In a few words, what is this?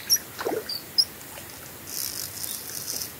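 fishing reel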